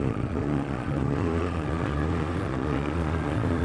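Yamaha ATV engine running steadily while riding along a trail, its pitch rising and falling a little with the throttle.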